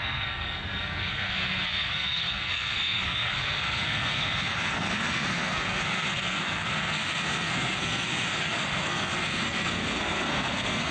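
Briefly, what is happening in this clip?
Boeing 757-200 airliner's jet engines during the landing rollout just after touchdown.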